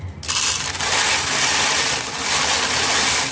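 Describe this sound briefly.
Dry grain poured from a bowl, falling through a wire-mesh lid into a plastic tub and scattering over a wooden ramp and tiled floor.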